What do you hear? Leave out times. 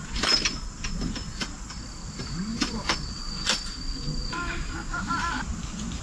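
Sharp metal clicks and clacks of a folding metal camp-table frame being unfolded and locked into shape.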